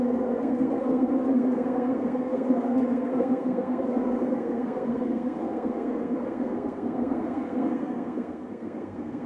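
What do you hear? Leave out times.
Kyoto Municipal Subway 20 series train running through the tunnel, heard from inside the car.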